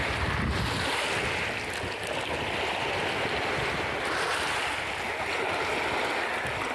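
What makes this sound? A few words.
waves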